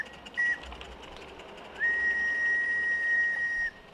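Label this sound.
steam locomotive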